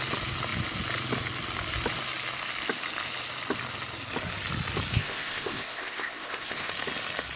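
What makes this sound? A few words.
knife chopping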